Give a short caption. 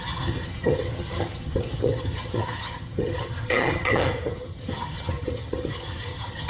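A metal spoon stirring food in a pan, frying.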